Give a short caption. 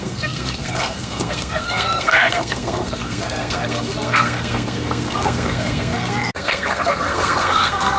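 A flock of free-range chickens clucking, with a rooster crowing.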